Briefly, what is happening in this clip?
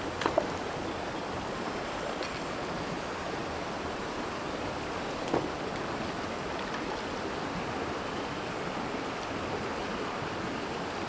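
Steady rushing of a river flowing over stones.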